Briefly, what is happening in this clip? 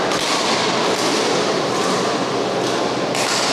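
Badminton rally.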